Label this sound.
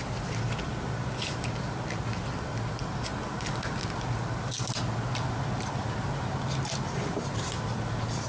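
sticker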